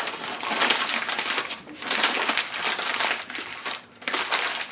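A sheet of newspaper being crumpled and balled up by hand: continuous crinkling and crackling of paper, with short breaks about two and four seconds in.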